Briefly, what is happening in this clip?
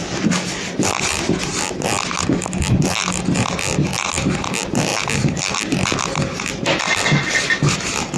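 Close, dense rustling and scraping of clothing and hands against the phone microphone while walking, with footsteps mixed in.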